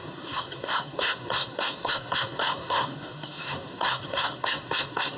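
Mercer nakiri blade stroked back and forth over a cowhide paddle strop loaded with aluminum oxide compound: quick light swishes, about four a second, with a brief pause a little past halfway. This is edge-trailing stropping to clean off the last of the burr left by the 320 grit stone.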